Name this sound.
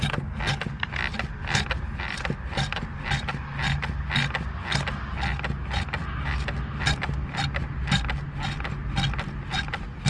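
primer pump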